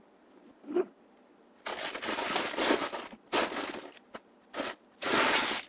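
A bag crinkling and rustling as it is handled, in several bursts with short gaps from about two seconds in. A brief squeak comes about a second in.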